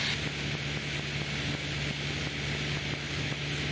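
Piper Warrior's four-cylinder engine and propeller droning steadily in cruise, heard inside the cabin as a constant low hum with rushing air noise.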